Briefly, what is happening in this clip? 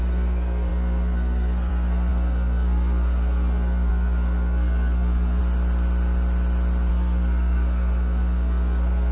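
Steady electrical mains hum: a strong low drone with a row of steady higher tones above it, unchanging throughout.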